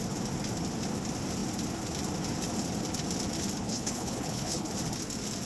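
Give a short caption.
Steady road and tyre noise inside an Audi Q8 50 TDI cabin while cruising on a motorway, an even rush with no changes.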